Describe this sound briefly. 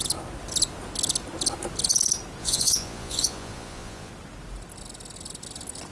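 House cricket (Acheta domesticus) chirping.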